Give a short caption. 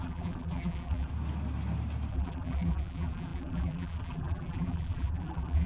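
Tractor engine running at a steady speed, a deep, even drone.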